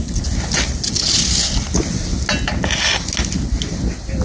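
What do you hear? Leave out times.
Hands pulling apart sliced onion layers and mixing them into raw lamb pieces on a metal tray.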